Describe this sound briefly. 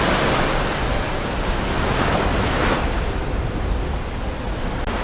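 Ocean surf.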